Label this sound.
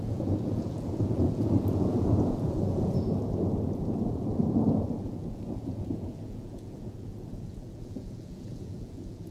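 rumble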